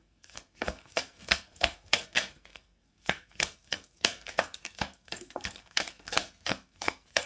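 A deck of tarot cards being shuffled by hand: a quick, uneven run of card slaps and clicks that stops near the end.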